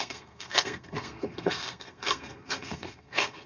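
Pink cardstock being torn by hand along one edge, a strip ripped off in short tugs: a quiet, irregular series of small crackling rips.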